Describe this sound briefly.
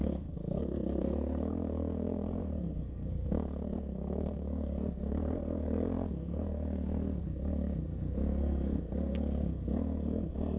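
Yamaha YZ450F's single-cylinder four-stroke engine under way in a race.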